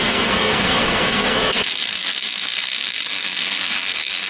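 MIG welding arc from an Eastwood MIG250 on mild steel: over a steady hum, the arc strikes about one and a half seconds in with a sharp crack and then crackles steadily through a short weld of about three seconds before cutting off abruptly.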